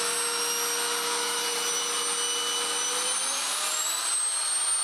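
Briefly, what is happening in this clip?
Hoover Eco G (Telios) bagged cylinder vacuum cleaner running with its air-powered turbo nozzle on the hose, a turbo head that is not the quietest.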